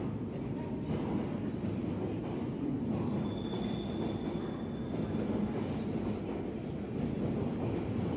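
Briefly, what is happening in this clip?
Bakerloo line tube train (1972 Stock) running through the platform and out into the tunnel: a loud, steady rumble of steel wheels on rails.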